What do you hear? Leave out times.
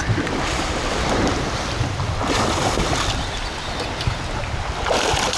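Wind buffeting the microphone over choppy water slapping around the boat.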